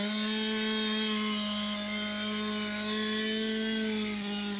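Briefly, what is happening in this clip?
Two-stroke chainsaw felling a conifer.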